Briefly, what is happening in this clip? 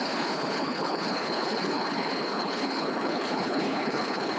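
Steady high whine of a model hydraulic pump, wavering in pitch as the RC wheeled excavator works its boom and bucket, over an even background of machine noise.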